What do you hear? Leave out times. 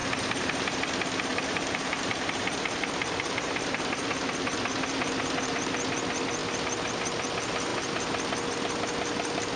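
Envelope folding and gluing machine running at speed, a fast, even mechanical clatter from its feeder and rollers over a steady hum.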